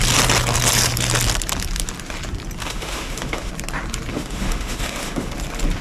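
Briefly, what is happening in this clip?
Plastic zip-top bags of costume jewelry crinkling and rustling as they are picked up and moved about on a table, in irregular bursts throughout.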